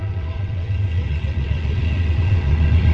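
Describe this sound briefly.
CSX diesel freight locomotives passing close by, their engines running with a steady low rumble. The multi-chime air horn sounds a long blast, a short one.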